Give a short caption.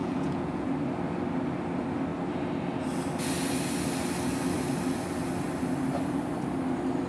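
JR West 115-series electric train standing at a platform with a steady hum from its equipment, broken by a couple of hisses of air.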